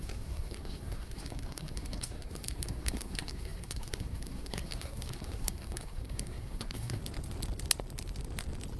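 Wood campfire of split logs burning, with frequent sharp crackles and pops over a steady low rumble.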